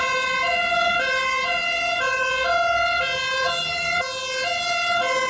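A German fire brigade vehicle's two-tone siren, alternating steadily between a low and a high note about every half second, over a faint low truck engine rumble.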